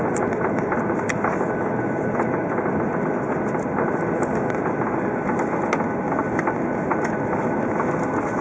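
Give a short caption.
Steady cabin noise of a Boeing 737-800 taxiing, its CFM56 jet engines at idle thrust: an even rush with a steady hum and a faint whine, with a few faint ticks.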